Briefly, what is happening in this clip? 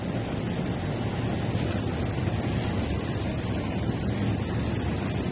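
Diaper production-line machinery running: a steady, loud mechanical noise with a constant high hiss above it.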